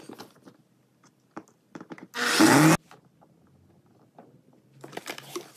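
Power drill briefly driving a screw through a metal bracket into a cardboard panel: a short motor whirr that swells for about half a second and stops sharply about two and a half seconds in, with clicks and rubbing of the tool and bracket before and after.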